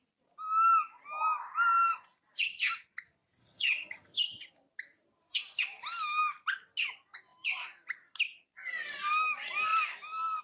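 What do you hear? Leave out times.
Infant long-tailed macaque screaming in distress: shrill, high-pitched cries repeated in quick series with short breaks, with shorter rising squeaks in between. It is the crying of a baby left behind while its mother has gone off to forage.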